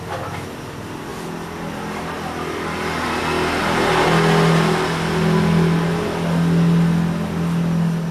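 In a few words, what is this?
vehicle engine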